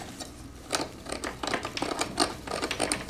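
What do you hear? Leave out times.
Plastic LEGO bricks being handled and pressed together.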